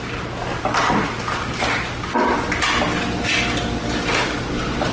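Small camera accessory pack being handled and opened by hand: light rustling of the packaging with about half a dozen sharp clicks and taps of small plastic parts.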